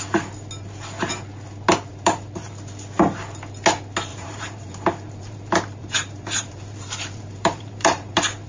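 A mixing utensil knocking against a bowl in irregular clacks, one to two a second, as flour is stirred into yeast dough.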